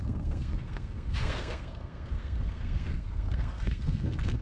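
Water splashing and sloshing, with the loudest surge about one and a half seconds in, over a steady low rumble.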